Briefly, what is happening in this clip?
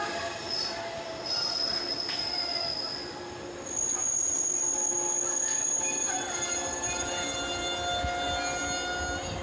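JR 107 series six-car electric train pulling into the platform and braking to a stop.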